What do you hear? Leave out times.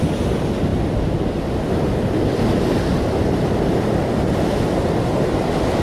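Sea waves surging and washing against a stone breakwater and rocks, with wind buffeting the microphone.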